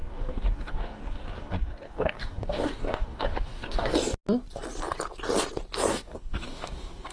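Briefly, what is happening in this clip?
Close-miked eating sounds of lamb intestines in chili oil: biting, chewing and wet squelching, irregular and continuous.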